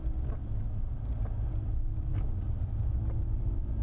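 Rover Metro GTa's 1275 cc A-series four-cylinder engine pulling at a steady pitch through a corner, heard inside the cabin over tyre and road noise on a wet track, with a few faint clicks.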